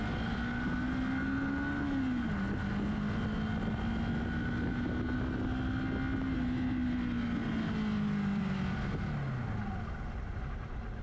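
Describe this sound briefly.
1982 Yamaha XS400 Maxim's air-cooled parallel-twin engine revving up under acceleration.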